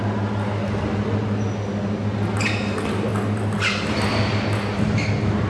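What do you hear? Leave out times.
Table tennis ball clicking against bats and table in rallies, with short pauses between points. A steady low hum runs underneath.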